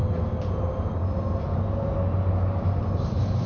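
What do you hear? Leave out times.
Tram running on its rails, heard from inside the car: a steady low rumble from the wheels and running gear with a faint whine.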